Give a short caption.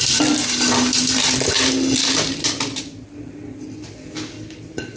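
Whole peppercorns, garlic cloves and bay leaves tipped from a glass bowl into a pot, pattering and clinking as they fall onto the meat and against the bowl.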